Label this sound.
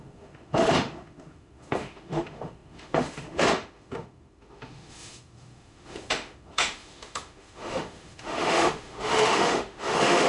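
miter saw turntable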